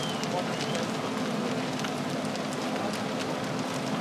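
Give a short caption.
A large building fire crackling with frequent sharp pops as a church burns, over the steady hum of a fire engine running its pump.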